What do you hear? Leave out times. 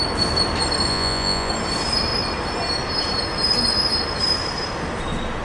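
Steel wheels of the NYC Subway track geometry car TGC 4 squealing against the rails as it rolls slowly along.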